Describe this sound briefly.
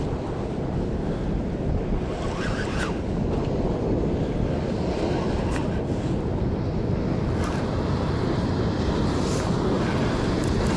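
Steady wind buffeting the microphone over the sound of the sea, with a few faint sharp ticks now and then.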